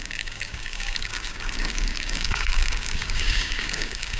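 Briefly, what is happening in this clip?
Snowboard sliding and carving down a snowy slope.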